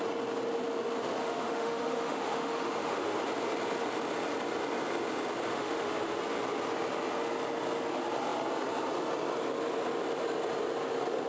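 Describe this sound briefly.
Steady mechanical drone with a constant humming tone, as of a motor or fan running, unchanging throughout.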